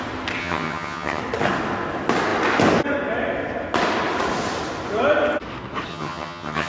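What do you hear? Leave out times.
Ice hockey goalie's skate blades scraping across the ice in repeated pushes and slides, with several sharp knocks scattered through.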